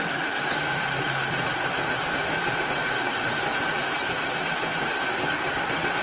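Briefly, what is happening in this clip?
Metal lathe running with its spindle turning while a small twist drill in a tailstock drill chuck bores into the workpiece.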